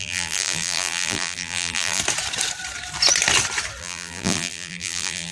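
Green maize ears being pulled and snapped off their stalks, the leaves and husks rustling and crackling in several bursts, loudest about three and a half seconds in, with a sharp snap near the end.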